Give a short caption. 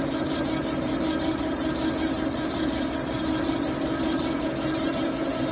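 CNC machine running steadily: a constant hum on a few held pitches over a rushing noise, with no breaks.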